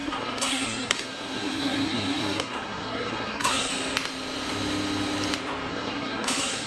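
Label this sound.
TIG welder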